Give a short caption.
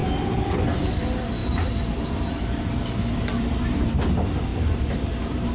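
Electric commuter train coming to a stop.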